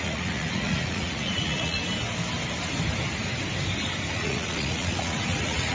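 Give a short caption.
Traffic driving through a flooded road: a steady mix of vehicle engines with the wash of tyres pushing through standing water.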